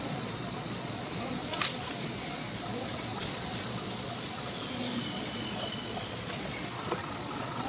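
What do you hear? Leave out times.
Steady high-pitched insect chorus droning without a break, with a few sharp clicks and a couple of brief rustles.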